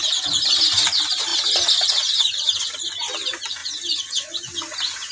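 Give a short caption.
A brooder full of 13-day-old local chicks peeping constantly, many short high cheeps overlapping.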